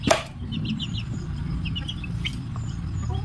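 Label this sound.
knife chopping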